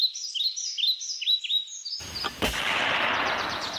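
A songbird repeating short falling chirps. A little past halfway a rushing noise starts, with a single sharp bang in it, and the noise fades over about a second and a half while the chirping goes on faintly.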